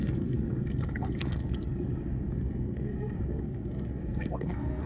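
Steady low wind rumble on the microphone, with small water splashes and lapping where a caught fish is held in the sea against the side of a kayak.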